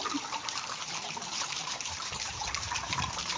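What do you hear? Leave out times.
A crowd of people making the sound of rain with their hands: a steady pattering hiss of rubbed palms and many small clicks.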